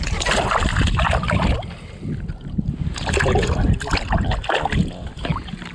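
Shallow water sloshing and splashing close to the microphone, irregular and uneven in loudness.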